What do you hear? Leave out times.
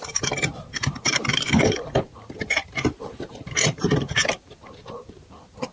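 Small metal hardware being handled on a work mat.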